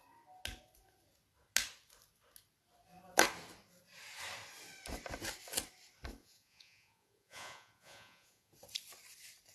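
Handling noise: a paper card rustling, with scattered clicks and knocks. The loudest knock comes about three seconds in, and a quick run of taps and rustle follows a little later.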